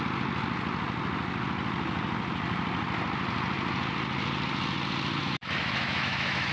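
Engine-driven paddy threshing machine running steadily under load as rice stalks are fed into it, a loud drone with a low hum and a dense rattling hiss. It breaks off for an instant just before five and a half seconds in, then carries on.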